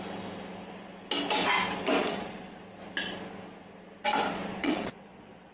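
A metal spatula scraping and clinking against a nonstick pan and a plate as cooked grated corn is scooped out, in two short bursts of clinks about two seconds and four and a half seconds in.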